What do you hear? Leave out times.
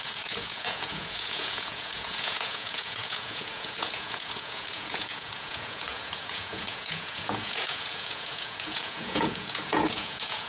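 Whitebait patty bound with egg frying in butter in a non-stick pan.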